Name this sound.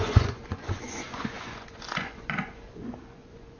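dishes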